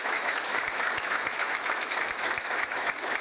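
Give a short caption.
An audience applauding, many hands clapping in a dense, steady patter.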